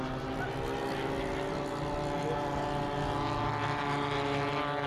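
Radio-controlled model warbird flying overhead, its motor and propeller giving a steady pitched drone that grows louder as it comes closer.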